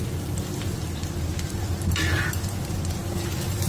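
Pieces of meat frying in oil in a pan, sizzling softly while a steel spoon stirs them, with one louder scrape of the spoon against the pan about two seconds in.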